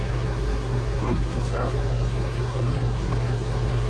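Steady low room hum, with a person's voice making two short gliding vocal sounds, one falling and one rising then falling, near the middle.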